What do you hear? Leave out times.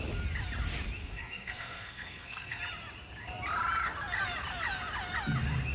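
A dense chorus of many birds calling at once, with many short rising and falling chirps overlapping, over a steady high-pitched hum and a low rumble.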